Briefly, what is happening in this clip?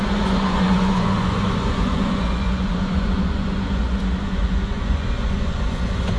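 Steady low engine drone with a constant hum and a few steady tones, unchanging throughout.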